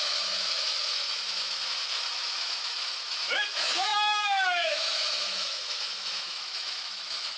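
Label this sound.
car engine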